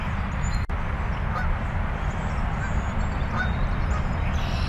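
Wind buffeting the microphone in a steady low rumble, with geese honking faintly a few times.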